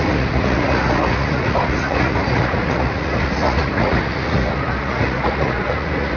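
Passenger train running, heard from on board: a steady rumble of the coach with the wheels clattering irregularly over rail joints.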